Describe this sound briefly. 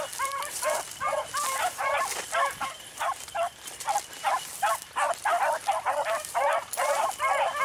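A pack of beagles in full cry on a rabbit's track: many short, overlapping barks from several hounds at once, coming rapidly and without a break.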